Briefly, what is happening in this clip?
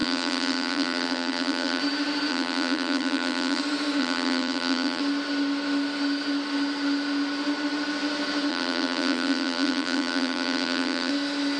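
Airliner jet engines running at low power, a steady whine with a strong hum that flutters slightly.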